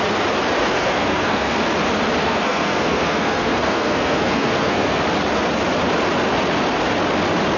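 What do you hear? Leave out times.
Stormwater rushing steadily along a concrete storm sewer pipe during a summer downpour, heard from inside the pipe.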